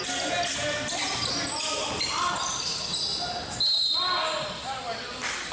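Basketball game play in an echoing gym: a ball dribbled on a hardwood court, sneakers squeaking, and players and spectators calling out.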